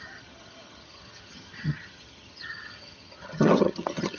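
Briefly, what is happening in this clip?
Metal cookware clanking against an aluminium steamer pot.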